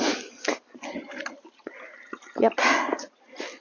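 A person's short breath through the nose right at the start, a few faint clicks, and a breathy spoken "yep" a little over halfway through.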